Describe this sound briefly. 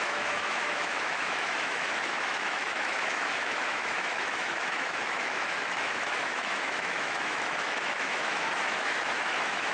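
A large crowd applauding loudly and steadily, the clapping going on without a break.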